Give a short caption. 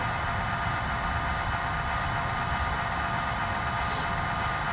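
Electric tongue jack on an R-pod travel trailer, its motor running with a steady whine as it retracts and lowers the trailer tongue onto the hitch.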